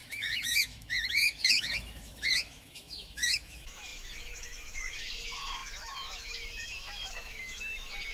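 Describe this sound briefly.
Bird chirps and short calls come one after another.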